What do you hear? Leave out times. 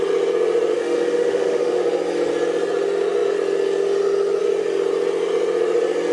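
Remote-control model Panther tank driving and turning on a hard floor, giving a steady, even-pitched mechanical drone.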